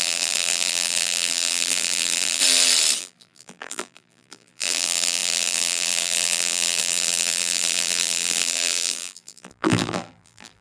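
Cordless impact driver backing out the oil filter housing bolts on a Polaris ProStar 570 crankcase, in two steady runs of about four seconds each, the pitch falling as each run stops. A few short clicks follow near the end as the loosened housing is handled.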